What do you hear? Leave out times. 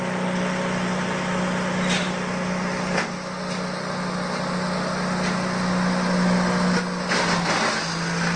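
Vermeer wood chipper's engine running steadily while branches are fed in and chipped, with scattered cracks and crunching of wood.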